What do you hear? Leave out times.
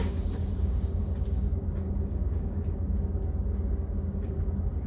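Steady low rumble of an idling truck engine, heard inside a semi-truck cab.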